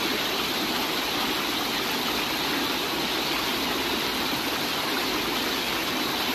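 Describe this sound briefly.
Shallow rocky river rushing over stones and small rapids: a steady, even rush of water.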